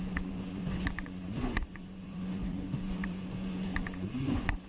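2019 Yamaha FXHO WaveRunner's engine running at speed with a steady drone that wobbles in pitch twice, under the rush of wind and water. Sharp slaps sound now and then as the hull hits the chop.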